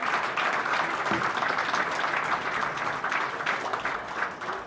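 Audience applauding, the clapping thinning out near the end.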